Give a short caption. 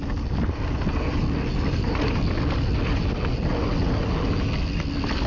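Mountain bike riding fast down a dirt trail: wind rushing over the camera microphone, with tyre rumble and chattering rattle from the bike over the rough ground.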